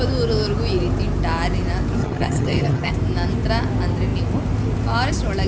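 Safari minibus engine running steadily as the bus drives along, heard from inside the cabin as a constant low hum. Passengers' voices talk over it.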